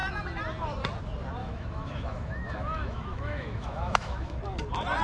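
Players' voices talking and calling out across an outdoor ball field, louder again near the end, over a steady low rumble. There is one short sharp click about four seconds in.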